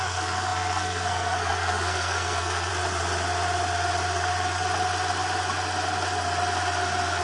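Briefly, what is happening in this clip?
Heavy diesel engines of a crawler bulldozer and a dump truck running steadily as the dozer pushes fill soil, with a thin steady whine that comes and goes.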